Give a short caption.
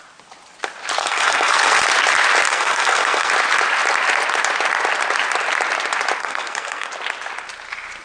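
Audience applauding.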